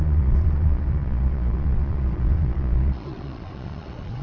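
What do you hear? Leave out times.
Road noise inside a car cabin at highway speed.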